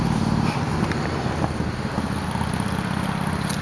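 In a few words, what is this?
traffic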